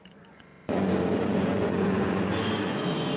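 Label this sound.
traffic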